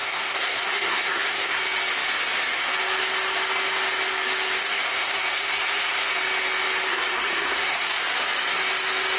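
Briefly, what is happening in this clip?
Vacuum cleaner running steadily, its hose nozzle held against a cockatoo's feathers. A faint hum in the rush of air wavers and shifts slightly during the first two-thirds.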